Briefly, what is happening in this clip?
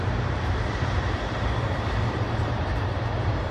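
Steady outdoor city din: a constant low rumble, as of traffic, under an even hiss.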